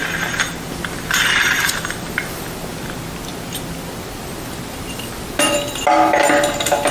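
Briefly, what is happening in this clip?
Metal tools and parts clinking and clanking against a TH350 transmission case.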